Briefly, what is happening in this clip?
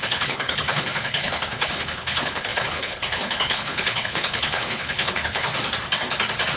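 A home-built electromagnetic ornithopter engine running steadily, its crank, swinging arms and coil mechanism making a fast, even clatter of rapid clicks.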